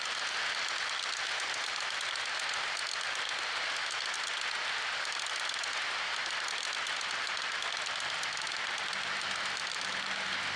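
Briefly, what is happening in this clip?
HO-scale model freight cars rolling past in a long string on the track: a steady rattling clatter of many small wheels with fine, rapid clicks.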